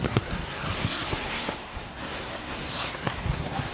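Silk satin fabric rustling as it is lifted, shaken out and handled, with scattered small ticks.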